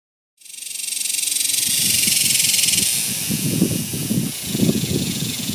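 Cicada buzzing: a dense, high-pitched drone that starts abruptly about half a second in, swells over the next second and then holds steady. An irregular low rumble comes and goes underneath it.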